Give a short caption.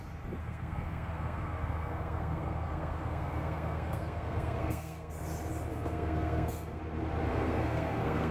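A diesel locomotive passing close by, its engine running with a steady low drone.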